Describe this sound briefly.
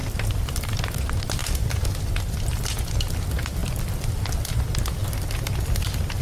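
Crackling fire: irregular sharp pops and snaps, some much louder than others, over a steady low rumble.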